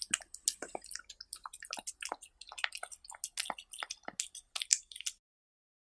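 Cat eating diced cucumber and tomato on a tortilla, close-miked: quick wet crunching and chewing clicks, several a second, which cut off suddenly about five seconds in.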